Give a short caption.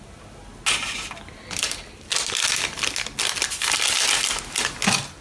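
Small packet of candy powder being crinkled and torn open by hand.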